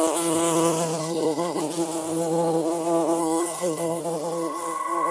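Honeybee buzzing in flight, a low hum whose pitch wavers up and down.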